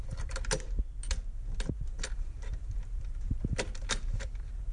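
Clicks and light rattles of throttle cable ends and their plastic fittings being handled and snapped into a powder-coated throttle cable bracket: about a dozen scattered sharp clicks over a steady low rumble.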